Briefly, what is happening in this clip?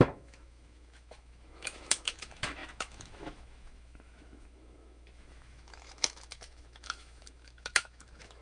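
Scattered sharp clicks and knocks with light rustling, from a measure and hand tools being handled against a freshly fitted water pump stud on a Chevy 350 small-block while its height is checked.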